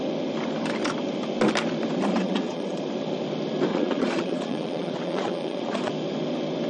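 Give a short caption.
Steady engine hum heard from inside a vehicle, with scattered short clanks and knocks of scrap metal being unloaded from a trailer.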